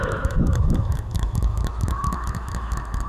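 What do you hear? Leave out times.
Quick, irregular close-miked clicking and crackling, dozens of small sharp clicks, with a faint wavering tone behind them.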